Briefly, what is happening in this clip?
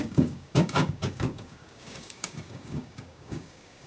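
Thin plywood panel knocking and scraping against a wooden canoe gunwale as it is handled and pressed into place, in irregular clusters of short knocks and rubs.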